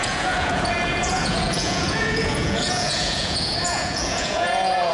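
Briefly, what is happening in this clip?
A basketball bouncing repeatedly on a hardwood gym floor during play, with players and spectators calling and talking throughout, all echoing in a large hall.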